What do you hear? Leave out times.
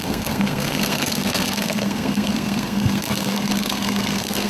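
Room ambience of a large hall: a steady low electrical hum under a faint hiss, with scattered sharp clicks and crackles throughout and faint indistinct murmuring.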